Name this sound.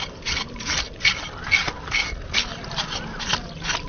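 scraping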